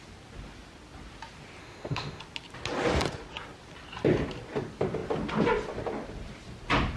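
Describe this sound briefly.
Hands handling loose LED downlight fittings to switch them to their warm setting: a run of sharp clicks and knocks with rustling between.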